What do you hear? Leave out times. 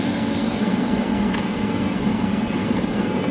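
TIG welding arc on brass plate.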